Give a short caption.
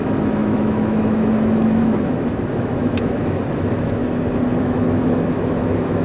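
Nissan 370Z's V6 engine heard from inside the cabin under hard driving on a track, its pitch rising and falling with the revs over steady road noise.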